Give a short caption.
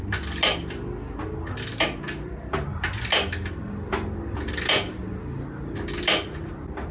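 Ratchet wrench clicking as the rear-axle belt adjuster bolts of a Harley-Davidson Softail are backed off stroke by stroke.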